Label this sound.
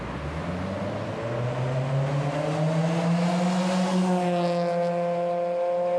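car exhaust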